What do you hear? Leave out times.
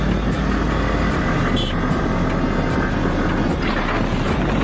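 Motor scooter engine running on the move, with steady wind noise rushing over the microphone.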